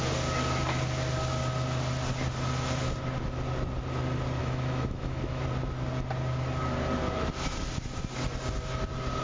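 Suzuki 150 hp outboard motor running at speed, a steady drone under the rush of the wake; the high hiss of spray drops away about a third of the way in. From about two-thirds through the engine tone weakens and wind buffets the microphone in gusts.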